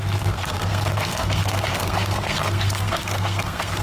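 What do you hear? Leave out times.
Thick tomato and onion-ginger-garlic masala bubbling and spluttering in a pan on high flame while it is stirred with a slotted spatula, with scattered pops and crackles throughout. A steady low hum runs underneath.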